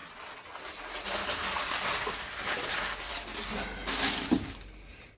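Disposable pee pad being folded and crumpled by hand, then pushed into a plastic-bag-lined wastebasket: continuous rustling and crinkling, with a louder rustle about four and a half seconds in. It stops abruptly near the end.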